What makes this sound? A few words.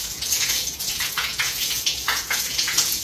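hose water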